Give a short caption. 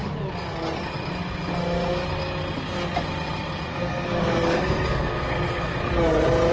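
JCB 3DX backhoe loader's diesel engine running.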